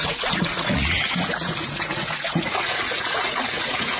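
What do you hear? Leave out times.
Spring water running steadily from a black plastic pipe, splashing onto cupped hands and into a concrete trough below.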